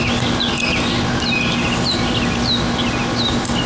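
A bird chirping in the background: short, high, downward-sliding notes repeated about twice a second, over a steady low hum.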